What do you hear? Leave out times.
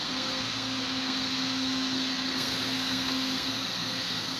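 Manila LRT-2 light-rail train heard from inside the car, running with a steady hum and rail noise as it slows into a station.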